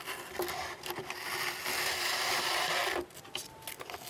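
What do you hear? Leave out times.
Masking tape being peeled off a plastic ship model with metal tweezers.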